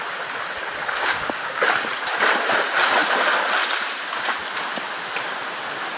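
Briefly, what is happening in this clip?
Shallow river flowing steadily over a stony bed.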